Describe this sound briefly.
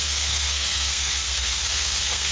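Diced marinated steak sizzling steadily on a hot flat-top griddle, with a steady low hum underneath.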